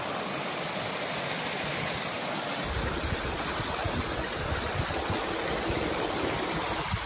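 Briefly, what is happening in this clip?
Mountain stream rushing and splashing over rocks, a steady flow of water noise.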